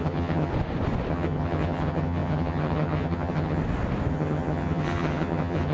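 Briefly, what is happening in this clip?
Loud, steady wind rushing over the microphone of a camera on a moving motorcycle at cruising speed, with road and engine noise blended underneath.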